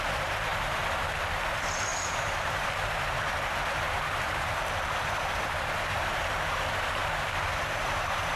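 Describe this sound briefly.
Yarra River water rushing in a steady, even wash.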